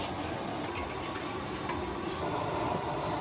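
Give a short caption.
Metal spatulas scraping and clinking against a large aluminium wok as minced pork is stir-fried, over a steady sizzle.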